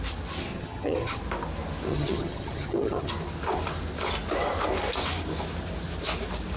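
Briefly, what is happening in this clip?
A cloth rubbing marker ink off a whiteboard in irregular back-and-forth strokes, with a few light knocks against the board.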